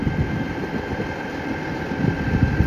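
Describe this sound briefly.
Rollback tow truck's engine running steadily at idle.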